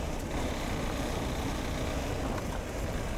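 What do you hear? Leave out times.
KTM 390 Adventure's single-cylinder engine running steadily while riding, under a steady rush of wind noise.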